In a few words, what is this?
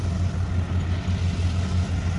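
combine harvester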